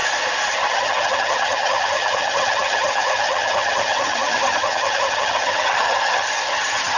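Delta 3D printer's stepper motors and fan sped up in a time-lapse, giving a high, wavering whine that wobbles up and down several times a second over a steady hiss.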